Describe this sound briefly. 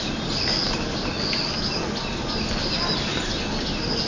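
Rural outdoor ambience.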